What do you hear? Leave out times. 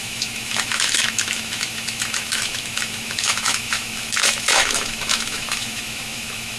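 A foil trading-card pack wrapper crinkling and crackling in irregular spurts as it is peeled open.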